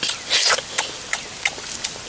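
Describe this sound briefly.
Close-up eating sounds of a person eating grilled fish.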